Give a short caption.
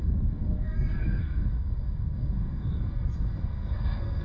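Wind buffeting the microphone in a steady low rumble, with a faint steady hum underneath.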